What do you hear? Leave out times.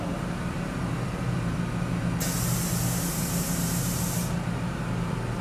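Steady hum of compressed-air plant machinery.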